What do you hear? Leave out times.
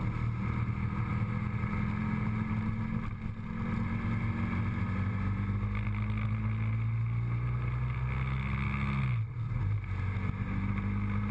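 A vehicle's engine running steadily on the move, its drone drifting up and down in pitch.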